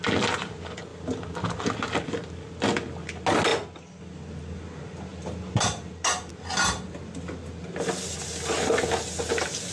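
Irregular knocks and scrapes of live mud crabs being handled in a plastic basin. About seven and a half seconds in, a kitchen tap is turned on and water runs steadily into the basin.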